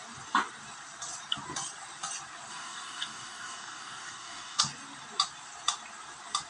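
A metal spoon clinking and scraping against a cooking pan as diced bottle gourd and chicken are stirred in broth. There are irregular sharp clinks, the loudest about five seconds in, over a steady hiss.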